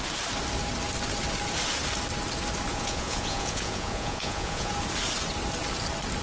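Fir branches rustling in a few short bursts as needles are picked from them, the loudest two right at the start, with one sharp click a little before four and a half seconds in, over quiet outdoor ambience.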